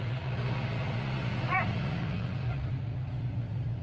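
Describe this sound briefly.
1998 Ford Ranger 4x4's engine running steadily as the truck pushes through deep snow.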